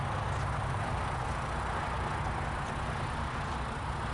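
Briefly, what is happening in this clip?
Strong wind buffeting the microphone, mixed with the rush and flutter of many cloth flags whipping on their poles.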